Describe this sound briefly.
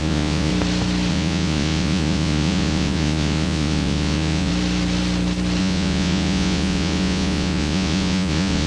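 Steady electrical hum under an even hiss, with a few faint clicks: a noise-only soundtrack with no other sound.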